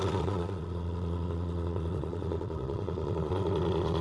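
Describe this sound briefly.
Chevrolet Camaro cold start.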